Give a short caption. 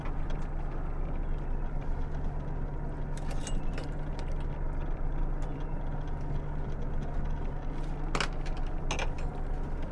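Fishing boat's engine running with a steady low drone.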